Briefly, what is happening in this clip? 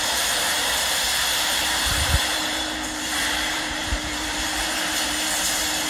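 Steady industrial noise of an induction furnace melt shop during scrap charging: a continuous rushing hiss with a steady hum, swelling and easing slowly, and a few dull low thumps. It is heard through a computer's playback.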